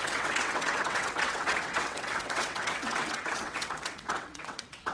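Audience applauding, dying away near the end into a few scattered claps.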